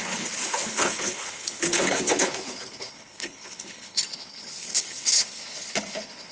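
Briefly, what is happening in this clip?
Steady high-pitched insect chirring in the countryside.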